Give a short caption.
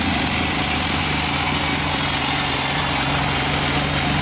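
A sawmill band saw running steadily and loudly, its blade cutting lengthwise through a teak log to take off slabs. A constant machine hum and drone sit under a high, hissy cutting noise.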